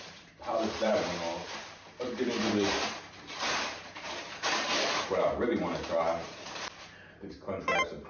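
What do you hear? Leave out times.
A man talking in short spells while a paper food wrapper rustles and crinkles as he opens it.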